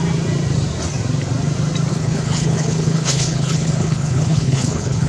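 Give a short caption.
A steady low motor hum, like a vehicle engine running, with a few short faint high ticks or chirps over it.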